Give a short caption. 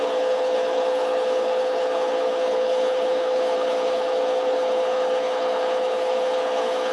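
Electroacoustic sound sculpture of plastic pipe and a rubber membrane worked by servo-driven pinch rollers, sounding a loud, steady drone: one held mid-range pitch with many overtones and a slight wavering buzz.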